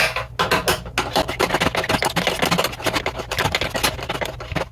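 Hand-turned screw being driven down into a toilet seat hinge mount, giving rapid, irregular small clicks and ticks as the screwdriver turns and the screw bites.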